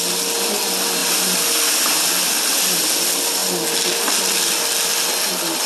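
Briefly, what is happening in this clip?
Upright bagless vacuum cleaner running as it is pushed over a rug full of fine dirt and debris, its motor whining steadily with a wavering hum.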